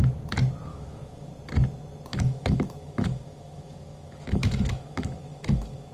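Irregular clicking of a computer keyboard and mouse: about a dozen short, sharp clicks, some in quick pairs, while the Illustrator view is zoomed and panned.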